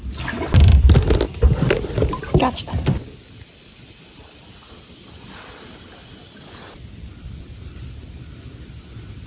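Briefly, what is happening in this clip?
Sit-in kayak being launched off a wooden landing and paddled away: irregular knocks and thumps of the hull and paddle against the boards and boat, with paddle strokes in the water.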